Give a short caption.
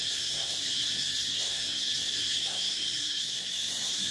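Loud, steady, high-pitched chorus of tropical jungle insects at dusk, a continuous drone with no letup. A stereo plays faintly underneath for most of it.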